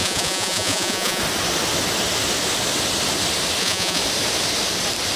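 A waterfall on a woodland stream, falling water rushing steadily and evenly.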